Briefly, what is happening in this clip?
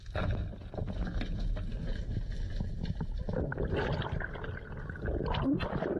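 Underwater water noise heard through a camera housing as a spearfisher swims: uneven rushing and gurgling with scattered small clicks.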